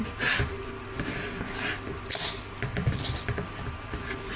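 Hands handling a quilted fabric piece and its stabilizer in an embroidery hoop while taking out pins: a string of soft rustles and small clicks, with one sharper rustle about two and a half seconds in.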